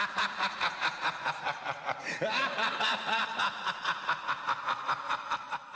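Laughter in quick, even pulses, about four a second, which cuts off abruptly about five and a half seconds in.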